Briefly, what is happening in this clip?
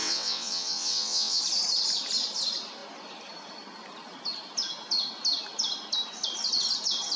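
Common chiffchaff singing.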